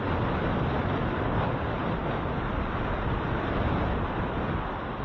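Steady rushing wind noise on the microphone of a camera riding on a moving bicycle, with no distinct events.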